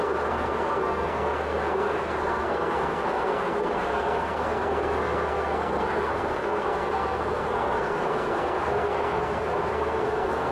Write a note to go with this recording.
Station de relevage petit bâtiment cylindrique écoré d'une peinture murale, avec des ouies permettant d'entendre ce qui se passe à l'intérieur. Vers le point de départ du sentier lacustre qui mène à la Pointe de l'Ardre.